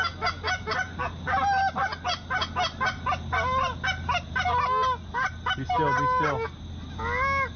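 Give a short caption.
Canada geese honking, many short calls in quick succession and overlapping, over a low steady hum.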